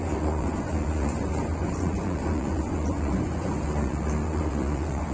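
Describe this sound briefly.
MTR Tsuen Wan Line M-Train running between stations, heard from inside the car: a steady, loud rumble of wheels on rail and running gear, with a constant low hum underneath.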